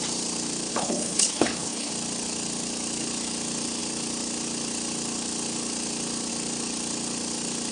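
Small powered vacuum pump running steadily, sucking diesel up through the fuel filter's bleeder to prime the filter. A few brief clinks of handling about half a second in.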